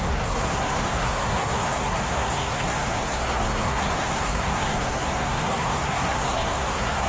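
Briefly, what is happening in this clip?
Steady hiss of light rain, with faint scattered ticks.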